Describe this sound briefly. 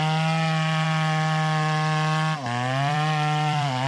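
Chainsaw felling a standing tree.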